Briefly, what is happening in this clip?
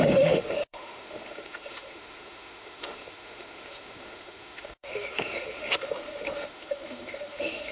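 Underwater sound during a freedive at sea: water noise with many scattered small clicks over a steady drone.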